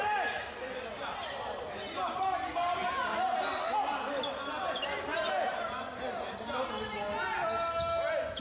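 Basketball being dribbled on a hardwood gym floor, with sneakers squeaking and players and spectators calling out, all echoing in a large gym.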